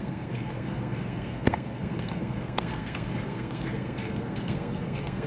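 Scattered light clicks of someone operating a computer, with one sharper click about one and a half seconds in, over a steady low office hum.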